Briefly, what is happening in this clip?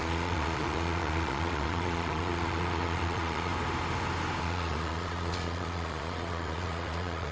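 Dump truck's engine run up to drive the hydraulic tipper as its bed lifts to unload a load of sand.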